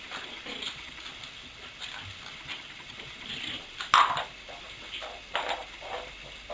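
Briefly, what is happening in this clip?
Puppies scuffling in play on a tiled floor, giving a few short yips and squeaks.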